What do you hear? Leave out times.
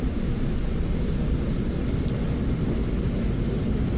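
Jet airliner heard from inside the cabin during the takeoff roll: a loud, steady low rumble of the engines and the wheels on the runway.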